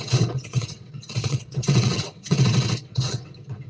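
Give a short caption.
Heavy gunfire exchange.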